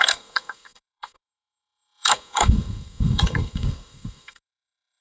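A few faint clicks, then a single sharp crack of a .22 Short fired from a Glenfield Model 25 bolt-action rifle about two seconds in, followed by a second and a half of lower knocks and rumble.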